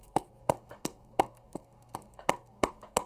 Sound effects > Objects / House appliances
TOYMisc-Blue Snowball Microphone, CU Paddleball, Being Played Nicholas Judy TDC
Someone playing with a paddleball.
Blue-brand, Blue-Snowball, foley, paddleball, play